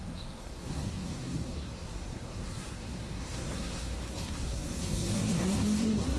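A car driving past, getting louder to a peak about five and a half seconds in and then fading.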